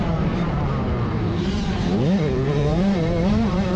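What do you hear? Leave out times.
Dirt bike engine heard from on the bike while riding a motocross track, its pitch climbing sharply and falling back several times as the throttle is opened and rolled off, with a rushing noise underneath.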